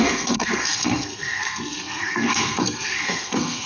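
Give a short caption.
Kitchen knife cutting through an egg-and-bread omelette in a non-stick frying pan, the blade knocking and scraping against the pan.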